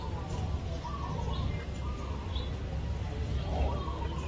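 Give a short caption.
Birds calling in the background, short scattered chirps and coos, over a steady low rumble.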